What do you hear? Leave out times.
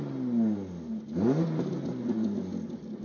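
1998 Toyota Sienna minivan's 3.0-litre V6 through a custom side-pipe exhaust, revved over and over in quick blips that rise and fall back.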